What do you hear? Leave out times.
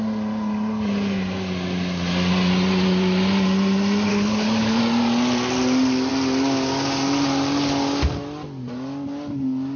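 Car engine held at high revs with the tyres squealing in a long burnout.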